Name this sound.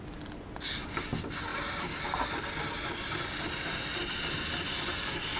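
clockwork motor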